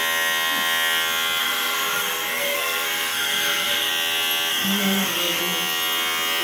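Cordless electric hair clipper buzzing steadily as it shaves a baby's head close.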